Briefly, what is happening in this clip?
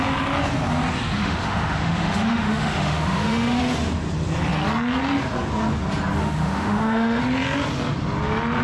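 Drift car engines running.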